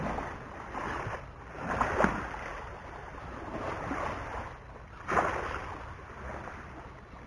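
Small sea waves sloshing and splashing in shallow water, in surges every couple of seconds, the loudest about two and five seconds in, over a low wind rumble on the microphone.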